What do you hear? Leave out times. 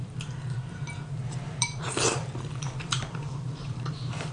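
Close-up eating sounds: chewing and mouth noises, with scattered small clicks and cracks as king crab is picked from its shell by hand.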